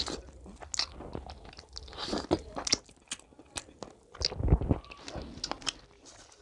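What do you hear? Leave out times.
Close-miked eating of mutton curry and rice by hand.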